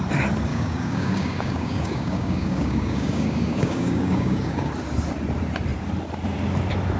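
A motor vehicle's engine running as a low rumble, settling into a steady low hum near the end.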